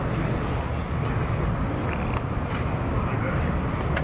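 Steady outdoor ballpark background noise, a low rumble with faint, indistinct distant voices.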